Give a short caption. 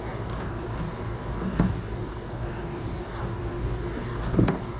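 Knife cutting and scraping through an alligator gar's hard, scaly hide. It comes as scattered short scrapes and crunches.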